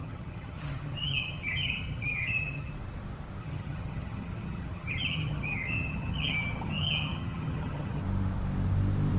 Robin singing on a quiet street.